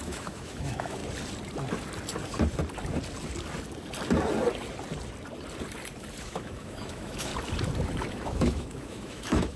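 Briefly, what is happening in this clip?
Water washing against a kayak hull.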